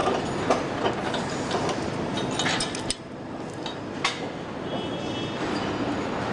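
Scattered sharp metallic clinks and knocks of assembly work on a truck cab, over steady factory-hall noise. The strongest knocks come around three and four seconds in, and a brief high whine follows about five seconds in.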